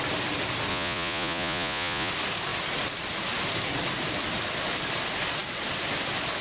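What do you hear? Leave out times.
Torrential rain and nickel-sized hail pelting down in a dense, steady hiss.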